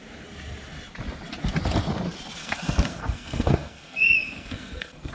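Downhill mountain bike coming down a dirt race track: irregular rattling and knocking of the bike's chain and suspension, and tyres on loose dirt, with a short high chirp about four seconds in.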